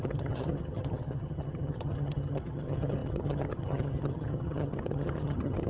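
Motorcycle engine running steadily as the bike is ridden, with a rapid low pulsing throughout and wind noise on the microphone.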